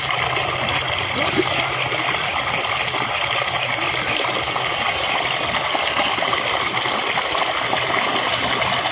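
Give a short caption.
Water running and trickling steadily through a narrow channel into a shallow flooded field.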